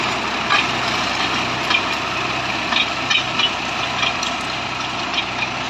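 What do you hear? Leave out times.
1964 Massey Ferguson 35 tractor engine running under load as it pulls a disc plough, fading steadily as the tractor moves away. Scattered sharp knocks come through over the engine.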